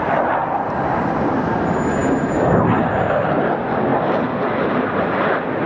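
Jet engine noise from F/A-18 Hornets flying in formation overhead, a steady loud rush that swells a little about three seconds in.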